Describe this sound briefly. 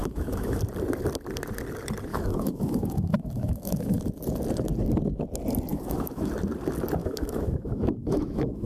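Slime squeezed and stretched by hand right against a microphone: continuous wet squelching, dense with small pops and crackles.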